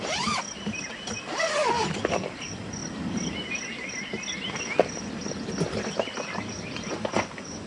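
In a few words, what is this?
insect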